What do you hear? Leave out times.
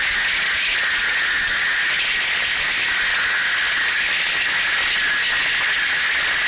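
Steady rushing hiss of a snowmobile under way at speed: wind buffeting the microphone of a camera mounted on the moving machine, blended with the running engine and track. No distinct engine note or rhythm stands out.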